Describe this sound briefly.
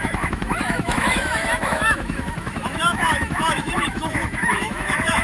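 Many harnessed sled dogs yelping, barking and howling at once in a dense, overlapping clamour: the excitement of teams waiting to be let go at a race start.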